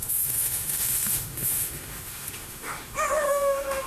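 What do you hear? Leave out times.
An animal's drawn-out call.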